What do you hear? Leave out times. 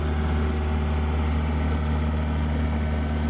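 Doosan mini excavator's diesel engine running steadily.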